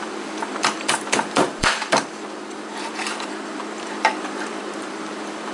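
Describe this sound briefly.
Chinese cleaver chopping through bone-in poached chicken onto a cutting board.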